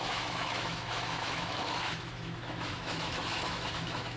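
Plastic bag of breakfast cereal crinkling and rustling as it is handled and folded, with two sharp knocks near the end, over a steady low hum.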